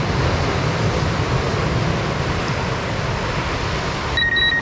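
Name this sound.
drone controller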